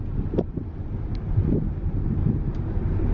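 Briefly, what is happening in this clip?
Road noise inside a moving car's cabin.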